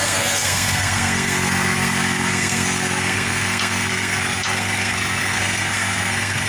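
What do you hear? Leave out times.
A vehicle engine idling steadily: an even low hum that holds the same pitch throughout, with a few faint ticks.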